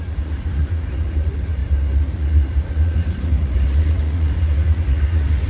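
Amtrak GE Genesis diesel locomotive pulling a passenger train slowly into the station, its low engine rumble growing steadily louder as it approaches.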